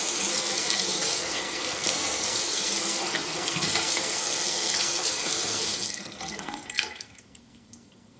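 Bathroom sink tap running water into the basin, then shut off about six and a half seconds in.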